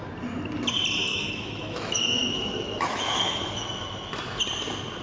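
Badminton rally: rackets striking the shuttlecock about four times, roughly a second apart, each hit followed by a short high squeak of shoes on the court floor.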